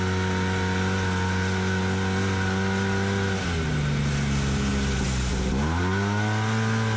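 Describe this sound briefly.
Arctic Cat Wildcat Trail 700 side-by-side's engine, heard from the cockpit while being driven over sand, running at high revs that repeatedly drop and climb again as the throttle is lifted and reapplied.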